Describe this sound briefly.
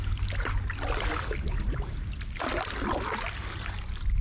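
Wooden canoe paddle stroking through calm water: irregular swishes of the blade with water trickling and dripping off it, and a few sharp knocks.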